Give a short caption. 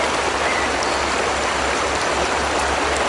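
Waterfall water cascading and rushing over rocks, a steady, even rush with no break.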